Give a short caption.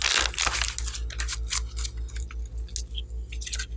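Slime squeezed from a piping bag, stretched and folded by hand, making bursts of sticky crackling and clicking.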